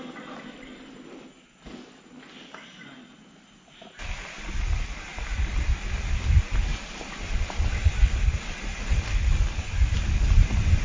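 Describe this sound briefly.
Mountain bike riding down a dirt forest trail, heard from a camera on the bike: low rumble and wind buffeting from the tyres and frame over rough ground.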